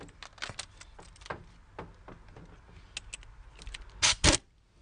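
Metal hand tools clinking and rattling in irregular small clicks, with two loud clanks close together about four seconds in.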